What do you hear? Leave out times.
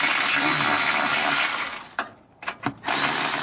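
Milwaukee cordless ratchet running, unscrewing a 12 mm bolt from the engine's dust shield.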